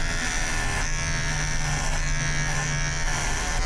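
Electric hair clippers running with a steady buzz and a thin high whine.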